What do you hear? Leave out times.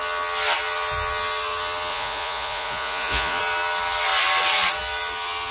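Electric hair clippers with a guide-comb attachment running with a steady buzz while cutting hair.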